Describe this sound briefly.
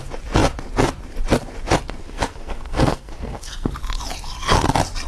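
Crushed ice being bitten and chewed, close-miked on a clip-on microphone: a rapid, unbroken run of sharp crunches.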